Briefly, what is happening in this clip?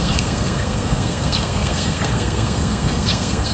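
Open-air ambience.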